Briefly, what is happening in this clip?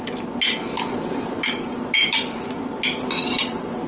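Metal spoon knocking and scraping against a glass jar while thick sour cream is scooped out, giving a string of irregular ringing clinks.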